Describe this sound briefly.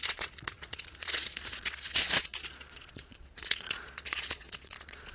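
A Topps Chrome trading-card pack's shiny wrapper being torn open and crinkled by hand: a dense crackle.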